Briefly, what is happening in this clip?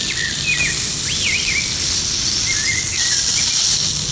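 Fine white sand poured from a cup into a miniature diorama, a steady hiss in two long pours, with birds chirping in the background.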